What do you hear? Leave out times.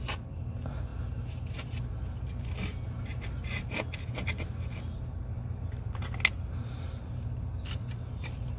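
Rubbing and scattered light clicks of hand and phone handling over a steady low hum.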